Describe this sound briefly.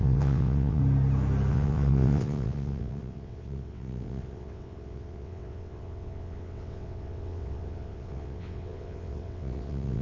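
2024 BMW M3 Competition Touring's twin-turbo 3.0-litre inline-six running.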